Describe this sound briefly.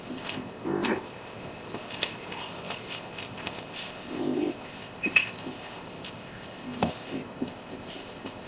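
A litter of border collie puppies making small vocal noises in short scattered runs.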